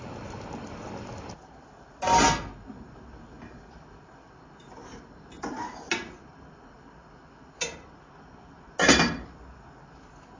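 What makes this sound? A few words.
pots and ladle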